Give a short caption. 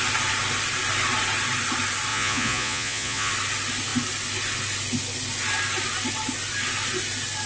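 Wet tomato, green chili and ginger paste sizzling in hot mustard oil in a stainless steel kadai.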